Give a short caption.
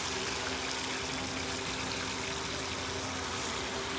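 Chicken pieces and potato fries sizzling steadily in a wide pan of hot oil, with a few sharp clicks of the metal spatula against the pan as they are stirred.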